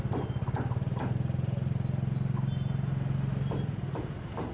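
Cleaver chopping roast duck on a wooden chopping block: a handful of sharp knocks, three in quick succession, then three more near the end. Under them an engine runs steadily with a fast low pulse, fading near the end.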